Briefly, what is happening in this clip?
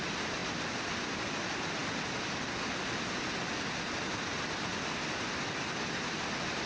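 Brooks River water rushing: a steady, even wash of river noise.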